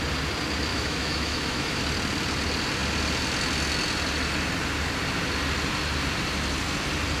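A box lorry driving past on a road, its engine and tyres giving a steady rolling noise.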